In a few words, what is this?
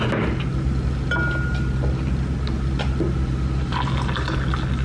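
knife chopping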